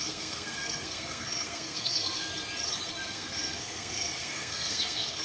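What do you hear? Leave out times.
Outdoor ambience of birds calling over an evenly repeating high chirp.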